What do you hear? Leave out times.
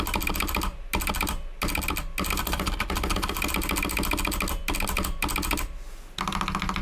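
Typing on a Next Time 75 hotswap mechanical keyboard in stock form, before its foam and tape mods, fitted with Durock Moss linear switches and PBT keycaps.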